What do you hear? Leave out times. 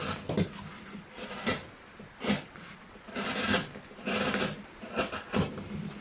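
Hand chisels and gouges cutting into a wooden relief panel: short, irregular scraping cuts mixed with sharp clicks and knocks of steel tools against the wood.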